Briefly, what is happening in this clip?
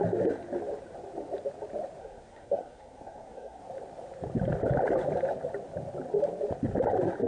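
Exhaled air bubbling out of a scuba regulator underwater.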